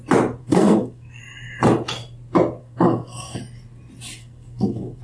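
Wooden toy train track pieces clacking and knocking as they are handled, fitted together and set down: about eight short wooden knocks in uneven clusters, the loudest about half a second in.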